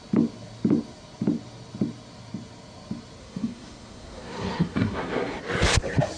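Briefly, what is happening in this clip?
Footsteps walking away behind a door.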